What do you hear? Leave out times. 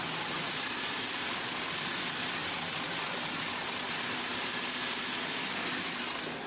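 Hightex 204-370-DP cylinder-bed twin-needle, triple-feed sewing machine stitching heavy upholstery fabric in a long steady run.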